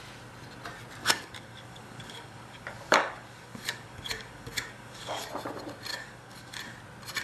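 Metal clicks and taps of small hand tools, a screwdriver and a small socket ratchet, against a vacuum cleaner motor's metal fan and its retaining nut. Two sharp clicks come about one and two and a half seconds in, followed by a run of lighter, irregular clicks.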